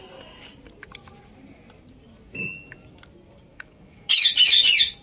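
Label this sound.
bird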